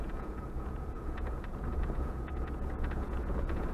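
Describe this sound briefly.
Suzuki Jimny JB74 with its 1.5-litre four-cylinder petrol engine driving on a gravel track, heard from inside the cabin: a steady low engine drone with tyres crunching and rattling over the gravel.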